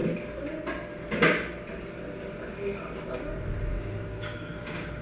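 Room background of faint, indistinct voices with a few scattered clicks; one sharp click about one and a half seconds in is the loudest sound.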